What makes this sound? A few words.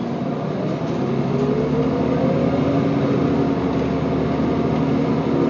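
bus engine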